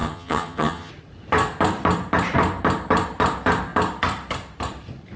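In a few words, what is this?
egg tapping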